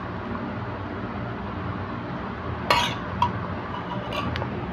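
Metal spoon scraping and clinking against the inside of a clay mortar as pounded long-bean salad is scooped out onto a plate. A clink at the start, a louder pair of clinks about two and a half seconds in, and a few lighter taps after that.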